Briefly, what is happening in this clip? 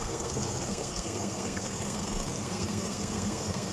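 Beef kosha, a spiced beef curry in oily onion gravy, simmering in a pan.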